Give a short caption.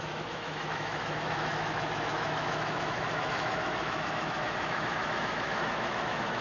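Heavy Scania trucks' diesel engines running as the trucks drive slowly past one after another.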